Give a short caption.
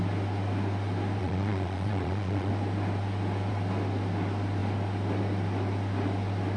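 Girbau MS-623 washer-extractor running, a steady low hum under an even rushing noise.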